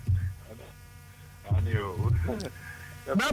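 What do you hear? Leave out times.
A person's voice speaking in short bursts.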